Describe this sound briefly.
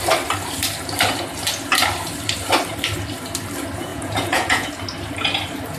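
Cauliflower and potato pieces sizzling in hot oil in a kadhai, with a wooden spatula scraping and knocking against the pan at irregular moments as they are stirred.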